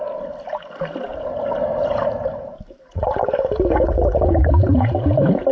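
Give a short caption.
Muffled underwater water noise heard through a camera's waterproof housing.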